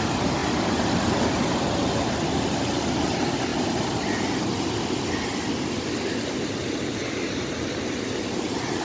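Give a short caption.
Turbulent water surging out through the arches of a brick barrage, a steady rush of churning whitewater.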